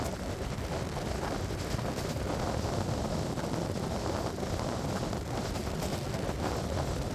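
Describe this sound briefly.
Wind rushing over the microphone from a fast-moving express train, mixed with the steady running noise of the coaches' wheels on the track.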